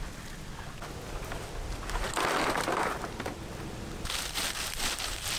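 Dry palm leaves crunching and crackling as a bundle of them is handled and laid onto hot embers, with a loud crunch about two and a half seconds in and a longer spell of crackling near the end.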